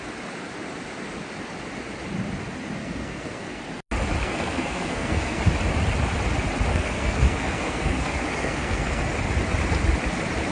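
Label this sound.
stream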